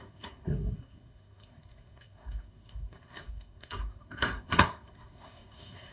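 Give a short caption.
Hard plastic handling noises as a Lowrance fishfinder's snap-on sun cover is tried over the display.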